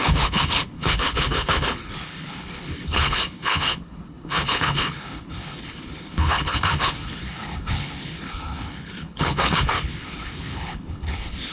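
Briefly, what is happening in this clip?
Plastic squeeze bottle of oil sputtering and spurting in a run of short, hissy bursts as it is squeezed onto an oak board.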